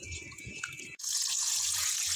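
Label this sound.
water pouring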